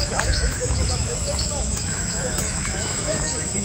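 Footsteps of a person walking on a brick-paved path, a regular soft tread over a steady low rumble on the microphone.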